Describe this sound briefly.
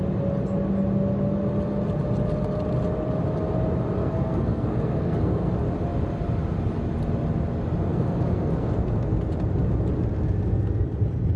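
Embraer 190's GE CF34-10E turbofan engines heard from the cabin over the wing.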